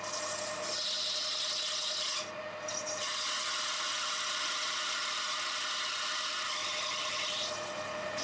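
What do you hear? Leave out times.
Metal lathe turning a brass bar, the machine running with the hiss of the cutting tool on the brass.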